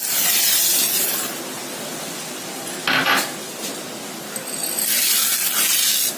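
Roasted moong dal and then sago pearls poured from a bowl into water in a non-stick pan: two rushing pours of small grains a few seconds apart, with a brief clatter between them.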